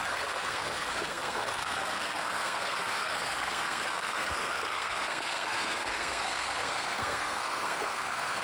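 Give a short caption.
Shallow water flowing over the calcium-carbonate rock of a small waterfall cascade, heard close up as a steady, even sound.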